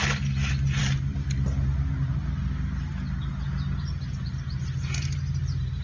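Pea-sized pebbles crunching and rattling in short bursts as a toddler moves plastic toy trucks through the gravel of a sandbox, over a steady low hum.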